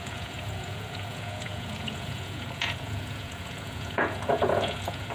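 Chopped onions and capsicum sizzling steadily in hot oil in a kadai as tomato ketchup is spooned in. Two sharp clicks stand out, a little before the three-second mark and again about four seconds in, followed briefly by some light clatter.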